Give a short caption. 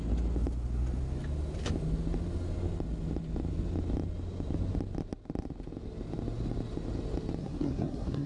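2006 Toyota Tundra pickup driving at road speed, heard from inside the cab: a steady low engine and road rumble.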